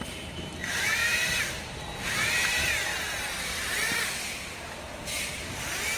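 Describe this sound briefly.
KEN cordless drill-driver running in several short bursts on the screws of an electric scooter's front fender, its motor whine rising and falling with each squeeze of the trigger.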